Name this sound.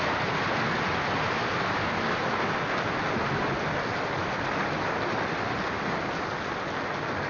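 applause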